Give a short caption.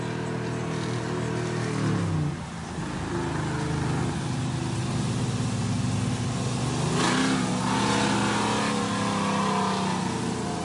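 Modified V8 pickup truck exhaust under hard acceleration.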